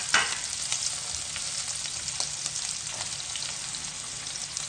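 Sliced onion and green chillies sizzling in hot oil in a wok: a steady hiss with scattered small crackles.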